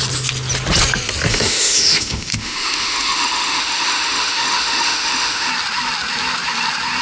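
A low steady hum from the boat's electric trolling motor, with a few clicks, stops about half a second in. From about two and a half seconds in, a baitcasting reel winds steadily, whirring evenly as a buzz bait is retrieved.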